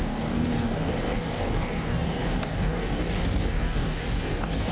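Steady rumbling rush heard from inside a car driving through a flooded street, with water washing over the windshield.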